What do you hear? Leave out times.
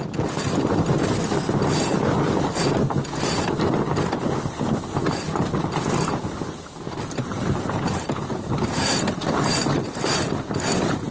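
Sails of a 30 ft GRP sloop (Halmatic 30) flapping as the yacht goes about, with a sheet winch ratcheting as the sail is winched in on the new tack.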